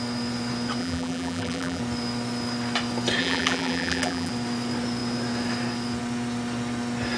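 Steady electrical hum, with a few faint clicks and light taps of tooling being handled about two and a half to three and a half seconds in.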